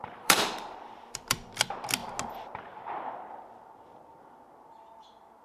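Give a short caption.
A dozen or so .22 LR rifle shots at uneven intervals.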